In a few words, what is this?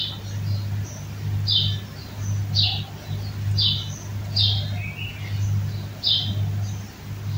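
bulbul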